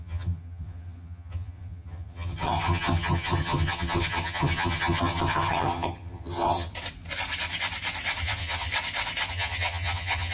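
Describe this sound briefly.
Raw potato being grated by hand on a flat stainless-steel grater into a bowl.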